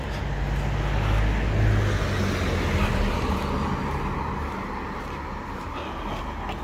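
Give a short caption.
Road traffic.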